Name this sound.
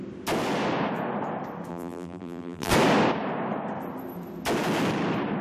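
rifle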